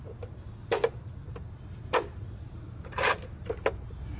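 A handful of sharp metallic clicks and clanks, spaced irregularly, of hand tools and metal parts being handled, with the loudest cluster a little past three seconds in. A faint steady low hum lies underneath.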